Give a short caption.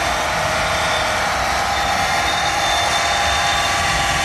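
A 1/14-scale RC hydraulic wheel loader working.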